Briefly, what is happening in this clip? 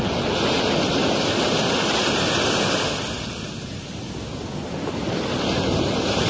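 Small waves breaking on a sandy beach and washing up the shore.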